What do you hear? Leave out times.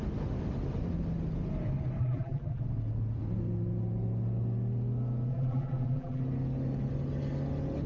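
Ford Focus RS engine heard from inside the cabin on track, pulling hard with its pitch repeatedly climbing and dropping through the gears over steady road and wind noise.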